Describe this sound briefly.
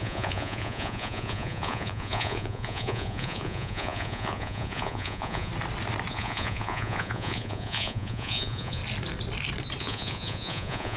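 Deer eating popcorn from a paper bag held out by hand: faint, irregular crunching and clicking with light rustling of the bag.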